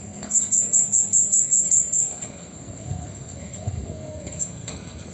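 Blue-crowned hanging parrot (serindit) calling: a rapid run of about ten sharp, high chirps, roughly six a second, over just under two seconds.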